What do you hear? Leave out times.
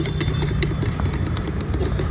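Steady low rumble of street traffic, with a few sharp clicks and taps.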